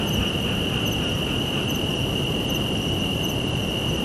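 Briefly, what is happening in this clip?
Crickets trilling without a break on one high note, over a low steady hiss.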